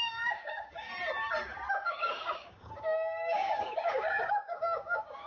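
Several people squealing, laughing and crying out together in high, overlapping voices: a surprised family's delighted reaction on seeing new puppies.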